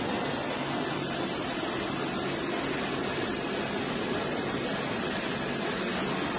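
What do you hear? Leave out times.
Loud, steady roar of a C-17 transport's turbofan jet engines mixed with rushing air, recorded on a phone from the landing-gear fairing just below the wing during the takeoff run.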